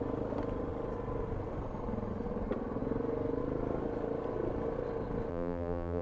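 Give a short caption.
Yamaha 700 ATV's single-cylinder engine running under way along a dirt trail.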